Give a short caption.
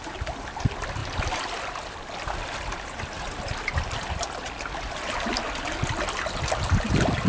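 Seawater lapping, trickling and gurgling among shoreline rocks, with small splashes and clicks.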